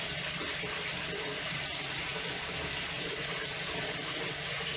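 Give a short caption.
Bathtub faucet running steadily into a plastic bucket, filling it with water, with a faint steady low hum underneath.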